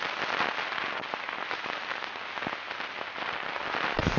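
Crackle and hiss of an old recording: a steady haze of surface noise with scattered clicks and pops. About four seconds in it jumps louder, with a dense run of heavier pops.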